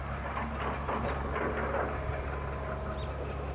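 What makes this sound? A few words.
rumble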